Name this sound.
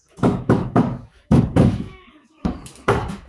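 knocks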